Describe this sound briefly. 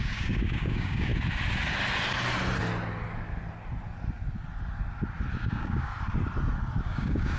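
Wind buffeting the microphone in uneven low gusts. Vehicles pass on the highway.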